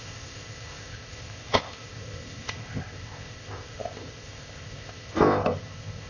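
Food sizzling on a hot tabletop griddle, with sharp clicks of chopsticks against the griddle and bowls at about one and a half and two and a half seconds in. A brief, louder noise comes about five seconds in.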